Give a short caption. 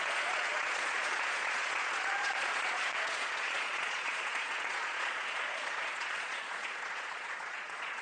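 Theatre audience applauding, with a few cheers over the clapping. The applause slowly dies away.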